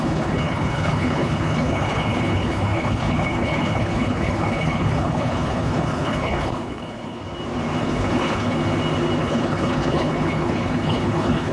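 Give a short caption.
Rubber-tyred MPM-10 metro car running as it pulls out of a station: a steady high-pitched whine of two tones over the train's running rumble.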